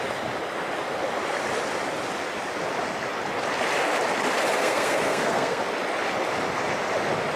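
Ocean surf and breaking waves washing, with wind on the microphone; the wash swells louder about four seconds in.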